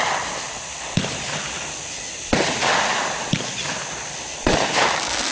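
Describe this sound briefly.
Treasure Map 500-gram fireworks cake firing its shots of flaming balls and reports.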